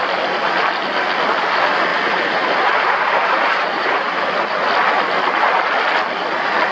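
ATV under way: a steady rushing noise of the ride, with the engine running underneath.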